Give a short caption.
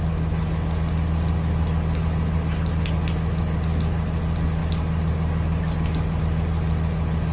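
Steady low hum of an idling school bus engine under falling rain, with scattered ticks of raindrops.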